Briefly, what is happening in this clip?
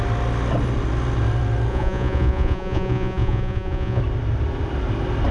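Diesel engine of a Takeuchi TB035 compact excavator running steadily at working speed, heard from the operator's seat, as the boom and bucket dig dirt.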